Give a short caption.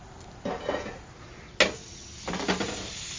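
Meat cooking in a hot pan: a few knocks of pan and utensil and a sharp clack.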